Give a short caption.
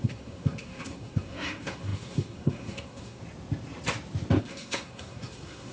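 Cardstock being handled: light rustling with soft taps and clicks as a paper liner is fitted into the bottom of a paper treat box.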